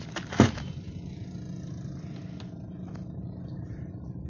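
A brief loud crinkle of the plastic bag of umbrella nails being handled about half a second in, over a steady low engine drone that runs on unchanged.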